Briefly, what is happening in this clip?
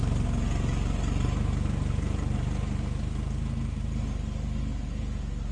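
Ford Model T's four-cylinder engine running as the car drives.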